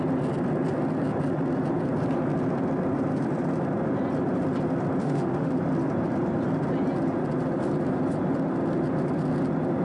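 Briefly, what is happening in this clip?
Steady jet airliner cabin noise in flight: the constant drone of the engines and airflow heard from a window seat, unchanging in level.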